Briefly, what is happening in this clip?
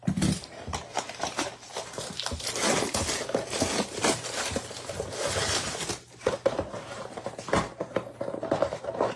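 Crinkling and tearing of plastic shrink wrap being stripped off a cardboard trading-card box, in irregular rustles and crackles.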